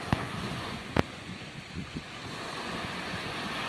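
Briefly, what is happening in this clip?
Small waves breaking and washing up on a sandy beach, with wind buffeting the microphone.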